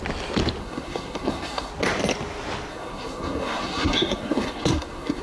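A leather-covered hardshell guitar case set down on a wooden table with a dull thump, followed by several sharp clicks and knocks as it is handled and its metal latches undone.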